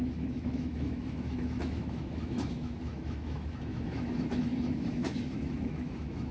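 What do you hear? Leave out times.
Benapole Express intercity passenger coaches rolling past at close range.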